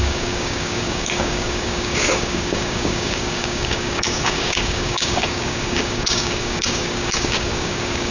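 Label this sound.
clicks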